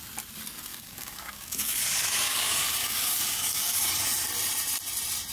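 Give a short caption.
Thermite burning.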